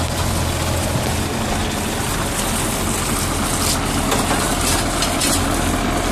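Yanmar mini excavator's diesel engine running steadily, with a few sharp knocks over it, the loudest about six seconds in.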